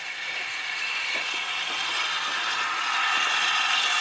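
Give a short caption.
Steam locomotive passing close by, giving off a loud steady hiss of steam with a light mechanical clatter.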